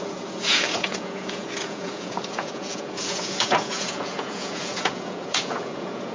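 Paper pages of a construction manual rustling as it is opened and handled, with a few sharp clicks and taps about three and a half and five and a half seconds in, over a faint steady hum.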